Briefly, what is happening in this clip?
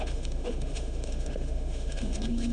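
A person chewing a burger, with scattered small clicks and crinkles of food wrapping, over a steady low hum.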